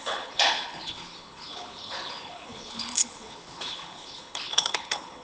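Hands handling wiring and small plastic parts at a motorcycle turn-signal light: scattered light clicks and rustles, with a quick cluster of clicks about four seconds in.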